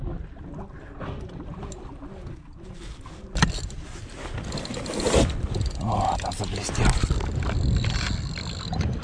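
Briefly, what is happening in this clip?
Wind buffeting the microphone and water slapping against an inflatable boat, with a man's wordless vocal sounds at intervals while he strains at a bent spinning rod against a hooked tuna.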